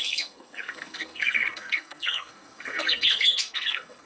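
Budgerigar calling close by: irregular runs of short, rapid chirps and chatter with brief pauses between them, busiest about three seconds in.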